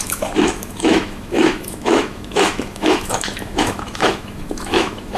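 Crunchy baked cheddar cheese crisps being chewed, a regular run of crisp crunches about two a second.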